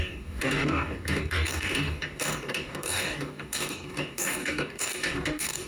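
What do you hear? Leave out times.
Ratchet wrench clicking in quick runs of rapid ticks as it backs off the exhaust nuts holding a small engine's muffler.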